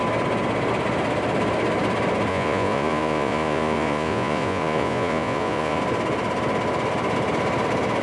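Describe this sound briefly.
Heritage diesel locomotive engine running steadily close by: a dense, even clatter with a thin steady whine over it.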